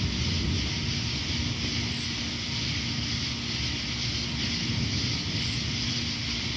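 Steady chorus of night insects, a continuous high trilling. A brief, higher chirp cuts in twice, about two seconds in and near the end.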